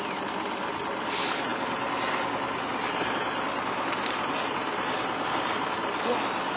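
Small boat's outboard motor running steadily at low speed.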